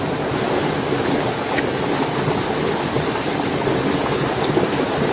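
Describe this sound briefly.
Steady rushing background noise with a few faint sharp cracks as a cooked crab's shell is broken apart by hand.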